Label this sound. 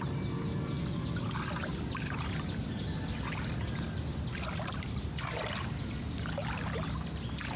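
water splashing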